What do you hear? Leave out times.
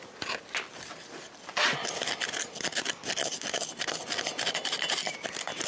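A stiff old vacuum-cleaner brush dabbing and scrubbing thick black paint onto a steel plate and bar, giving a run of scratchy, clicking strokes.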